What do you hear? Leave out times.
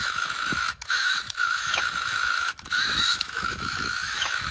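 Remote-control Swaraj 855 model tractor's geared electric motor whining steadily under heavy load while its rear wheels spin and grind in loose sand and gravel, digging in without stalling. The sound briefly cuts out several times.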